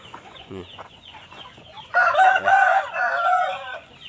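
Chickens clucking softly, then a rooster crows once, a single call of nearly two seconds starting about two seconds in; the crow is the loudest sound.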